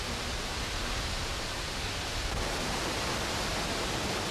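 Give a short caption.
Steady rushing of the Great Waterfall (Veliki Slap).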